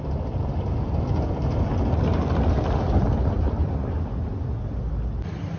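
Street traffic noise with a vehicle passing, swelling to a peak in the middle and fading again. Near the end it changes abruptly to different street ambience.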